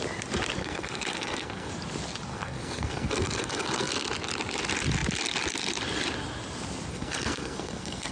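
Crinkling and rustling with many small clicks, loudest in bursts through the middle and once more near the end.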